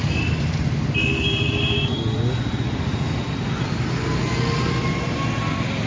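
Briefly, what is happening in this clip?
Roadside traffic on a wet city street: motorcycles and cars passing, with a steady low rumble.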